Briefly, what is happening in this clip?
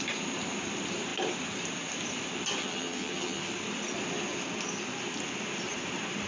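Fish roe fritters deep-frying in hot oil in a pan: a steady sizzle with a few sharp pops.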